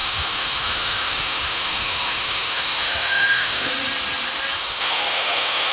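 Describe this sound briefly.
Angle grinder running at speed with a 3D-printed PLA cutoff disc pressed into a PLA printed part: a steady motor whine over a rubbing, grinding hiss as the plastic disc and workpiece melt against each other.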